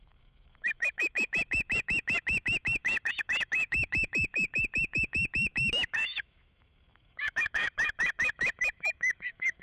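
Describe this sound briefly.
Osprey calling: rapid runs of shrill, whistled chirps in four bouts.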